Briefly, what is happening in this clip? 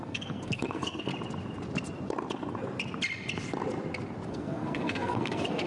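Tennis rally on a hard court: sharp pops of racket strings striking the ball and ball bounces, with short high sneaker squeaks on the court surface over a low crowd hum.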